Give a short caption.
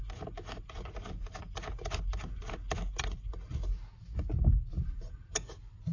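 Steering wheel retaining nut and lock washer being threaded onto the steering shaft by hand: irregular light metallic clicks and clinks, with a few sharper knocks.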